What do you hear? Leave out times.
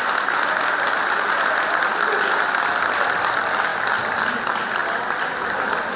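Audience applauding, a steady even clapping.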